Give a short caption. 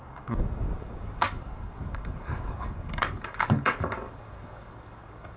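Mosin-Nagant rifle's action clicking with no shot.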